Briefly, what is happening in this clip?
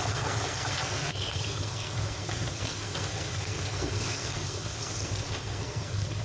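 Pooris deep-frying in hot oil: a steady sizzling and bubbling of the oil over a low hum.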